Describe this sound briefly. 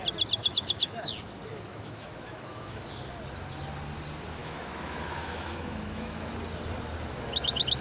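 European goldfinch singing.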